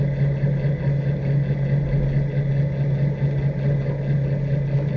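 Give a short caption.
Steady low mechanical hum of a dog's underwater treadmill running, heard through the water.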